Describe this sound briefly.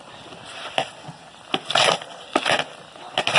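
A spatula stirring thick cake batter by hand in a plastic bowl: irregular scraping and squishing strokes.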